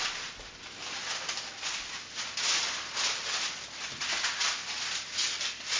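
Irregular rustling and scraping noises in short uneven bursts, as of things being handled.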